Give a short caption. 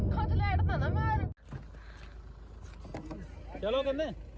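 Low rumble of a car's cabin on the move.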